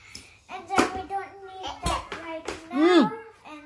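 A young boy's voice talking, with a rising-and-falling exclamation about three seconds in. Two sharp plastic clicks, about one and two seconds in, come from him handling the plastic toy-car carrying case.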